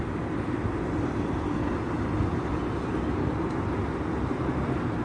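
Steady low rumble of street traffic.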